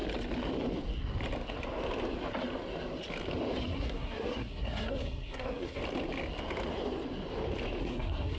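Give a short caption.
Guerrilla Gravity MegaTrail mountain bike riding fast down a damp dirt singletrack: a steady rumble of knobby tyres rolling over the ground, with frequent rattles and knocks from the bike over bumps and roots.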